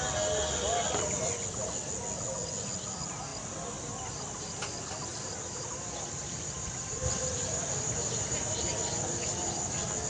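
Steady high-pitched chirring of crickets or similar insects over a low background rumble, with one brief thump about seven seconds in.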